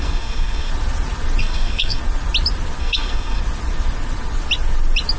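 Baby chick peeping: about seven short, high, rising peeps in two runs, the first starting about a second in and the second near the end, over a low steady hum.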